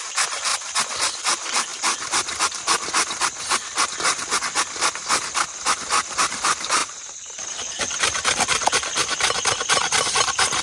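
Cauliflower being grated on a small hand grater: rhythmic rasping strokes about three a second, a short pause a little past halfway, then quicker strokes.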